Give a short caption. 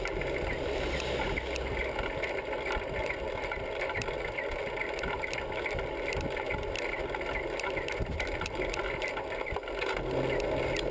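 Bicycle riding along a road, heard from a camera mounted on the bike: steady tyre and wind noise with constant small clicks and rattles from the metal rack and mount over bumps.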